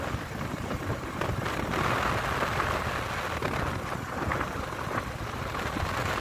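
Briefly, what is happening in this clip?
A vehicle travelling along a road: steady engine and road noise with wind rumbling on the microphone.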